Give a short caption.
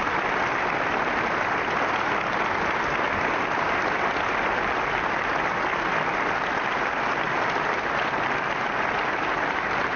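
Large audience applauding, a steady, unbroken wash of clapping that neither swells nor dies away.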